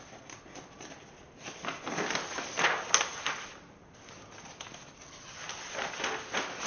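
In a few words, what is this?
paper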